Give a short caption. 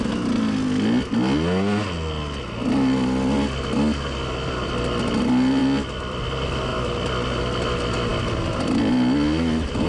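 KTM off-road motorcycle engine running under changing throttle, its pitch rising and falling again and again as it revs up and eases off.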